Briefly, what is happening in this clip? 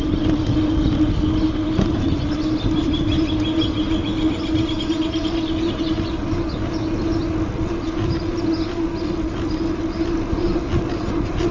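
Street ambience during a bicycle ride, with wind rumbling on the microphone.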